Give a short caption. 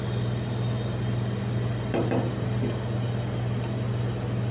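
Gloved fingers tapping and knocking an aluminium drink can on the steel cold plate of a rolled-ice-cream machine.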